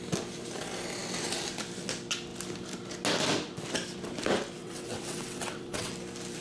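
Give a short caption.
A knife slitting the packing tape on a cardboard shipping box, with scraping and ticking of blade on tape and cardboard.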